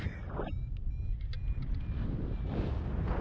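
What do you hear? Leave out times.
Wind buffeting the microphone of an action camera held out from a paraglider in flight.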